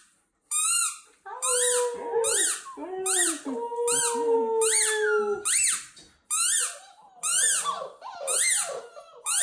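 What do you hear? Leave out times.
Husky puppies howling together.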